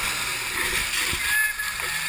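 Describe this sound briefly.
Off-road Jeep engine revving in uneven surges as it churns through mud and water, growing louder as it closes in. There is splashing and several sharp knocks.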